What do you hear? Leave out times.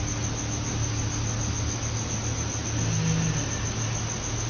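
Crickets trilling steadily over a loud, steady low rumble, with a few soft knocks.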